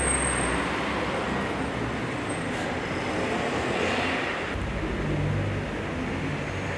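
Steady background noise: a low rumble with an even hiss above it and no distinct events.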